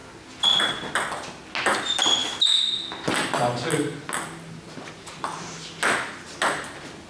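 Table tennis ball in a fast rally, struck back and forth by bats and bouncing on the table, each contact a sharp click with a brief high ping. The rally runs for about two seconds and stops, followed later by a few single bounces.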